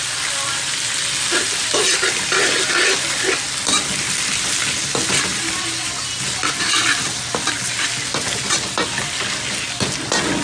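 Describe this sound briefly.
Whole shrimp and garlic sizzling in hot oil in a stainless steel wok, stirred with a metal ladle that clinks and scrapes against the pan.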